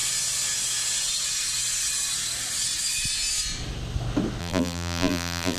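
Power saw cutting a phenolic plywood formwork board, a steady high-pitched cutting noise. About three and a half seconds in it gives way to a series of sharp knocks and taps.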